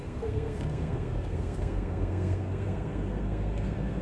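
Car running along a city road, heard from inside the cabin: a steady low engine and road rumble.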